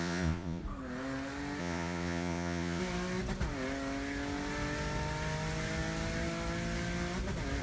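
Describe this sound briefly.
Turbocharged car engine, running on low boost, accelerating hard.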